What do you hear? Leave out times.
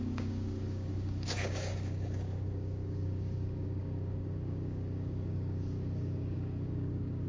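Car engine idling steadily, a low even hum, with a few light knocks and rustles of handling near the car.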